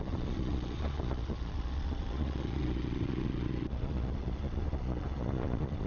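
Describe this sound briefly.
Motorcycle engine running steadily under way at road speed, with wind rushing over the microphone.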